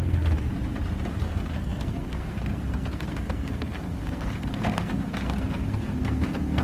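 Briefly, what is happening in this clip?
Rain pattering on a car's roof and windows, heard from inside the moving car, over a steady low rumble of engine and road noise.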